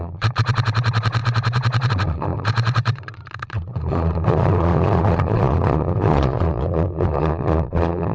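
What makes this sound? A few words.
paintball gun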